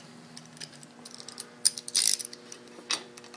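A few light metallic clicks and a brief jangle from about halfway through: hand tools, a ratchet and socket, being picked up and handled.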